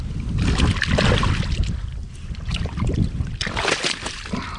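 Water splashing as a hooked walleye thrashes at the surface and is scooped into a landing net, with a burst of splashing about a second in and another around four seconds in as the net lifts the fish out of the water.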